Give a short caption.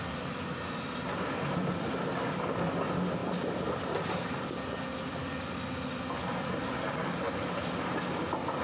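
Hyundai hydraulic excavator's diesel engine and hydraulics running steadily under load, with occasional knocks and clatter as the bucket works through stones.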